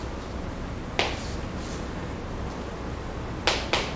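Chalk striking and scratching on a chalkboard as lines are drawn: a sharp tap about a second in, then two taps in quick succession near the end, with faint scratchy strokes between.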